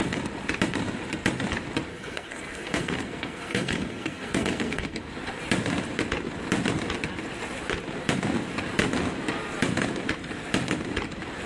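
Display fireworks: aerial shells bursting in a rapid, uneven string of sharp bangs, about two a second.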